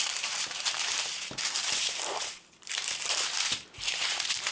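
Crinkling and rustling of small plastic bags of diamond-painting drills and the stiff canvas as they are handled, in uneven bursts with two brief pauses.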